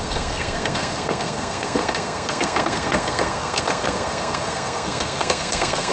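Light, irregular clicks and ticks of a socket on an extension being turned by hand, backing a long 7mm-head screw out of a plastic truck door panel.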